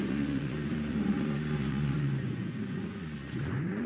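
A car engine running loudly, its pitch settling after it fires up and then sweeping up and back down in a quick rev near the end.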